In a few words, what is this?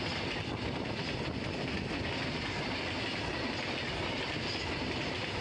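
freight train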